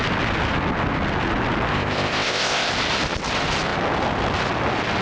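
Loud, steady wind buffeting the microphone of a camera carried along at speed: a rushing noise with no pitch.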